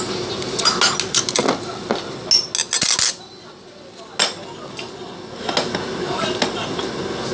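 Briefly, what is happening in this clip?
Tableware clinking and tapping against a china plate during a meal.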